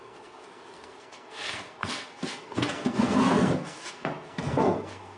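Canvasback duck skin being shaken and handled to knock the excess borax powder out of its feathers: a run of rustling and rubbing with a few sharp knocks, starting about one and a half seconds in and lasting about three seconds.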